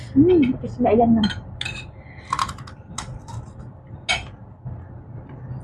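A metal spoon clinking and scraping on a ceramic plate: several separate sharp clinks spread over a few seconds. A short hummed vocal sound comes just before the first clink.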